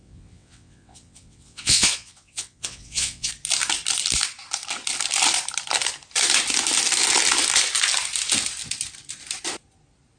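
Clear plastic wrapping being torn and crinkled off the cap of a plastic shower scrub bottle. It starts with a sharp crackle about one and a half seconds in, runs on as uneven crackling that grows denser, and stops suddenly near the end.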